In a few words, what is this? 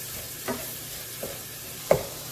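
frying sausage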